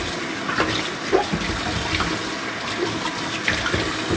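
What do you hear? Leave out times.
Bathroom tap running steadily into a sink, with intermittent splashing as hands rinse leftover shaving lather off the face.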